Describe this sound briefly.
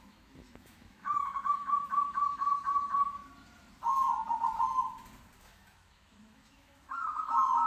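Zebra doves (perkutut) calling back and forth.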